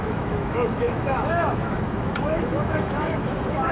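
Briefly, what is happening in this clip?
Lacrosse players shouting short calls to one another across the field.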